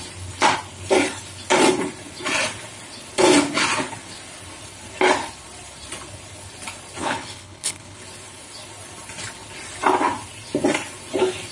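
Spatula knocking and scraping against a nonstick frying pan as pasta in sauce is stirred and tossed, in irregular strokes with a lull in the middle.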